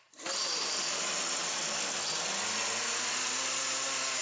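Two-stroke string trimmer engine with a freshly rebuilt carburetor, catching about half a second in and then running steadily on full choke. It runs strongly instead of sputtering, which the owner puts down to heavy priming with the primer bulb.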